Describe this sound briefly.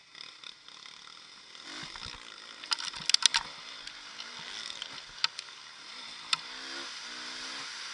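Motocross bike engine heard from on board, its revs rising and falling, under wind noise on the microphone, with several sharp knocks.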